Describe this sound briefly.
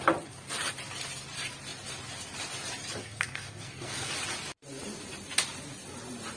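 Fresh leafy branches rustling as they are handled and stripped, with scattered sharp snaps and clicks of stems.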